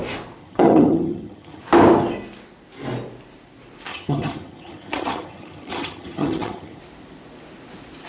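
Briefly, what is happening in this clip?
Soil poured from a plastic container into a clear plastic storage box, with a gritty pouring rustle. Scattered knocks and thumps follow as the plastic containers are handled.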